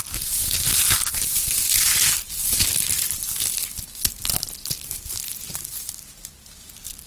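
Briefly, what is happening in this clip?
Dry shaved soap curls crunching and crackling as they are squeezed, rubbed and crumbled between the fingers, in irregular bursts with quieter lulls in between.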